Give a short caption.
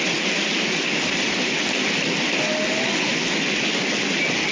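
Large audience applauding steadily, with a few voices cheering through the clapping.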